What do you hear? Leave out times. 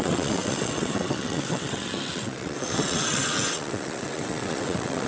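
Bench grinder wheel grinding rust and scale off the steel tang of an antique Bowie knife: a loud, steady rough grinding.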